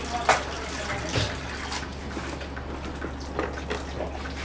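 Water running from a kitchen tap, with a few light knocks and clinks of things being handled on the counter.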